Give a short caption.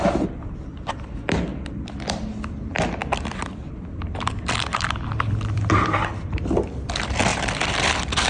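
Handling noise from unpacking a wrist blood pressure monitor: rustling and crinkling of paper and plastic packaging, with scattered sharp clicks and knocks.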